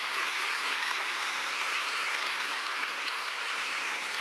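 Audience applauding, a steady dense clapping that eases off slightly near the end.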